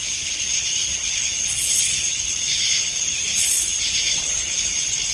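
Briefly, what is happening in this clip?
Steady night chorus of crickets and other insects: a continuous high trill over a hiss, with three short bursts of higher hiss. Underneath is a faint low hum, which the listeners take for a distant plant or factory.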